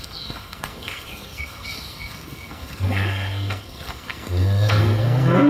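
Dairy cow mooing twice: a short low moo about two and a half seconds in, then a longer, louder moo that rises in pitch near the end. A single sharp click about half a second in.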